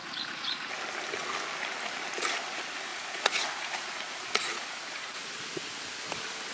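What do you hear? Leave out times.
Chicken drumsticks in sauce simmering in a wok over a wood fire, a steady bubbling hiss broken by occasional sharp clicks.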